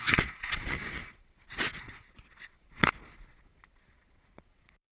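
Handling and wind noise on the camera microphone, with a few sharp knocks. The loudest knock comes about three seconds in. The sound then dies away and cuts off to silence just before the end.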